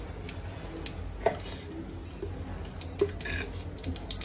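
Mustard and cumin seeds crackling in hot mustard oil in a small tadka pan: scattered sharp ticks and pops at irregular intervals, over a low steady hum.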